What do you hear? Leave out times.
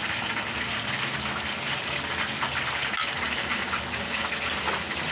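Oil sizzling and crackling steadily in a frying pan.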